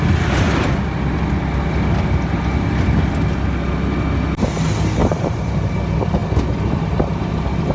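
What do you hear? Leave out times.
Motor vehicle engine running steadily with road noise, heard from inside the cab while driving along a highway.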